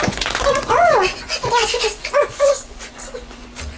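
Dog whining in a series of short rising-and-falling cries, with one longer arching whine about a second in.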